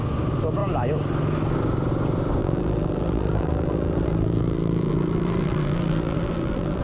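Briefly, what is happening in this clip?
Motorcycle engine running steadily while riding, a constant low rumble mixed with road noise.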